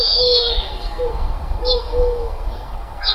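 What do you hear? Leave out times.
Forest nature ambience.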